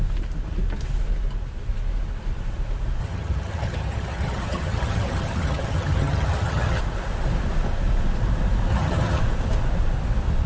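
A 4x4's engine running at low revs under the rush of fast river water. The water noise grows louder in the second half as the vehicle wades into the deep crossing and water surges against the front.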